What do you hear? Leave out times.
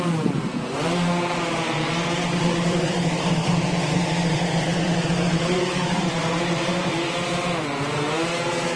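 Heavy-lift multirotor drone's propellers and motors humming in flight on seven motors with one cut out, loaded with about 13.5 lb and barely able to climb.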